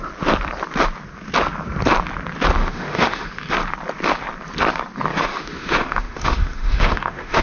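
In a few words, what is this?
footsteps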